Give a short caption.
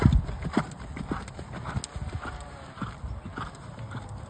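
A horse's hoofbeats on a sandy dirt track at a canter.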